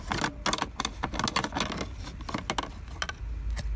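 Tableware clinking: a spoon and dishes tapping against each other in a quick run of sharp clinks over the first two seconds, then a few more spaced out.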